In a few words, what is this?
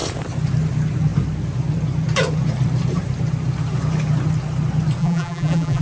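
boat motor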